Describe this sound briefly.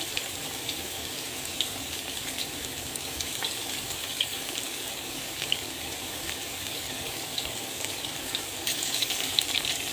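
Corn fritters frying in shallow hot oil in an enamelled cast-iron skillet.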